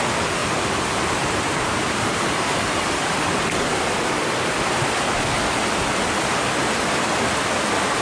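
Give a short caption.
A steady rush of noise with no clear tones.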